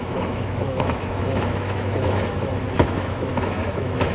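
Jet ski engine droning steadily across the water as it runs at speed, with a few sharp clicks over it, the loudest about three seconds in.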